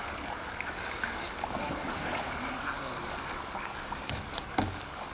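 Kayak paddles dipping and splashing, with water trickling off the blades, and a single sharp knock about four and a half seconds in.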